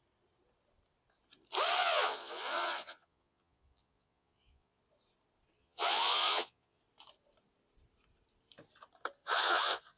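DeWalt cordless drill/driver running in three short bursts, the first the longest with its motor whine rising and then falling away, as it drives fasteners back into a lawn mower engine during reassembly.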